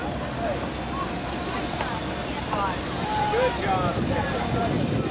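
Indistinct chatter of several people talking at a distance, over a steady low rumble.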